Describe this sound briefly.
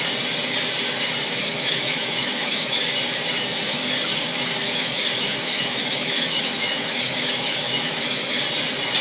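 1 kg Mill City drum coffee roaster running early in a roast, its rotating drum tumbling coffee beans with a continuous gritty rattle over the steady rush of its airflow. The sound is even and unchanging throughout.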